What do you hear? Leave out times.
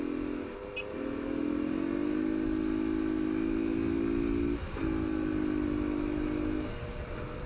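Motorcycle engine heard from the rider's seat, with wind and road noise.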